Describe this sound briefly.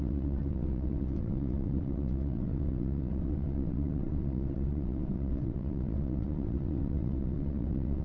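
Cabin noise of an IndiGo twin-jet airliner descending on approach, heard from a window seat beside the engine: a steady deep rumble of engine and rushing air, with a faint steady hum over it.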